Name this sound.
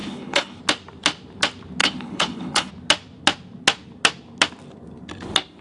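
hand saw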